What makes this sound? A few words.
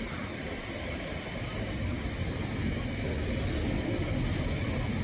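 freight train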